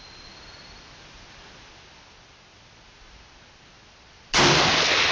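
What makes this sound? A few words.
rifle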